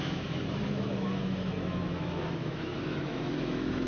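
Superbike racing motorcycle engines running at a distance, a steady drone that grows louder near the end as a bike comes closer.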